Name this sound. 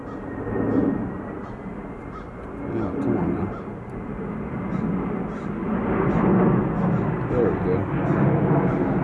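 engine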